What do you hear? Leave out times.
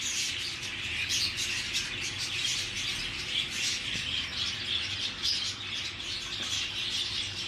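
Budgerigars chirping, chattering and squawking without a break, a busy stream of quick high chirps.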